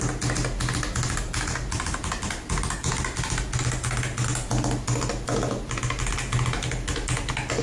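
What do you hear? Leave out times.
Typing sound test on a Nuphy Air60 HE low-profile Hall-effect keyboard with Gateron magnetic Jade-series switches.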